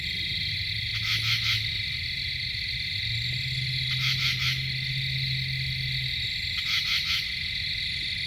Quaker Bridge Road, NJ, USA - midnight in the pines
Tucked off of Quaker Bridge Road in the pine barrens of Wharton State Forest. Mostly hypnotic insect chatter and long-ranged traffic noise. A screech owl haunts late in the recording. One of many solo nights spent deep in the forest, simply listening. Fostex FR2-LE; AT3032)
11 July, 12:00